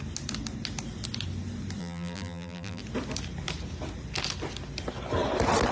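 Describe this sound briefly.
Handling noise from the recording phone.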